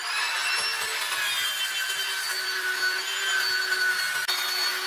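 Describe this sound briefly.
A drill-driven sanding disc grinds a steel blade: a steady gritty hiss of abrasive on steel over a motor whine that wavers in pitch as the blade is pressed on and eased off.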